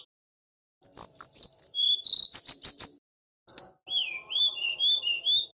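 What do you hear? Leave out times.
Male brown-chested jungle flycatcher singing in a cage.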